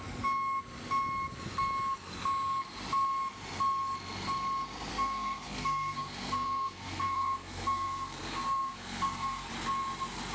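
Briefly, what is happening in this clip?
A 1999 International 4900 dump truck's DT530 diesel engine running.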